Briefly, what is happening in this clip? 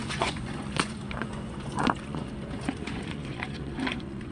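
Clicks, scrapes and crackles from moving through mangrove mud among dry roots and twigs.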